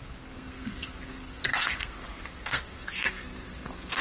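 About five short, scattered clicks and snaps: casino chips set down on the table to double a bet, and playing cards dealt onto the felt.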